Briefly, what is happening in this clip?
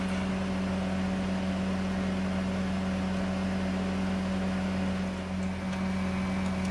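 Bobcat S650 skid-steer loader's diesel engine running steadily at a constant speed, without revving, heard from inside the cab.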